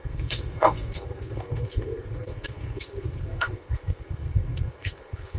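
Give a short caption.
Gloved fingers working the LCD ribbon-cable connector and its tape on a laptop LED panel.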